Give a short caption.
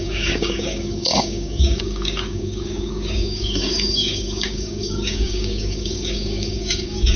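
Cake batter being spooned into a metal springform tin: a few soft knocks and clicks of the spoon and bowl.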